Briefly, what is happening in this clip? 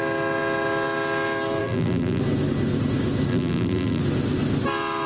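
BNSF diesel locomotives working hard at the head of a double-stack container train, their engines a steady loud drone. The multi-chime air horn sounds long, long, short, long, the grade-crossing signal.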